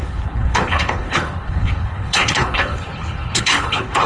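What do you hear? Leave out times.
Irregular metallic clicks and clanks of hand wrenches working nuts on bolts in a steel sawmill base frame.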